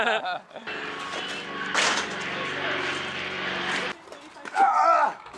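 A vehicle engine runs steadily for about three seconds with a low, even drone, then cuts off suddenly. A sharp knock comes partway through. Brief laughter comes at the start and near the end.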